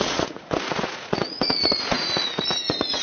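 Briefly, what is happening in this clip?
A dense barrage of fireworks going off: rapid bangs, cracks and crackling without pause.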